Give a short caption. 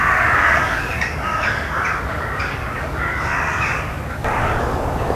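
Crows cawing repeatedly as they come in to roost, several birds calling in overlapping bouts, over a steady low rumble.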